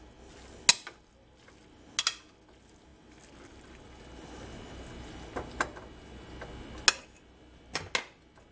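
Metal kitchen tongs clacking against cookware while stir-fried beef, broccoli and noodles are served out, about eight sharp, irregular clacks over a low hiss.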